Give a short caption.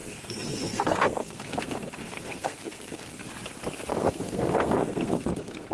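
Mountain bike riding a loose gravel forest trail: tyres crunching over stones and the bike rattling, swelling and easing in irregular surges, with wind buffeting the microphone.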